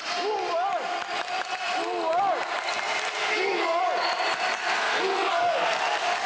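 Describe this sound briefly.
A basketball bouncing on an indoor court during live play.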